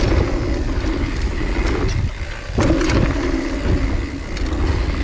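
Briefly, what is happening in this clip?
Mountain bike being ridden along a dirt trail.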